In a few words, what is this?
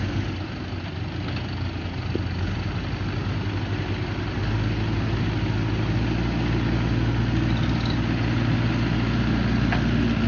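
diesel engine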